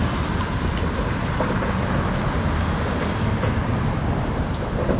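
Steady traffic noise from congested cars queued and moving through a city intersection: a constant rush with a low engine hum underneath.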